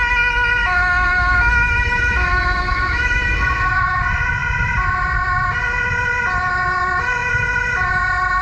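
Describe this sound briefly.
Swiss police two-tone siren sounding on an emergency run.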